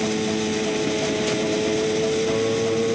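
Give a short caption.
Sport motorcycle engine running steadily while riding.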